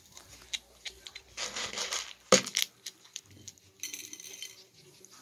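A young skunk eating dry cat kibble from a plate: scattered clicks and rattles of kibble against the plate, the loudest a sharp knock about two and a half seconds in.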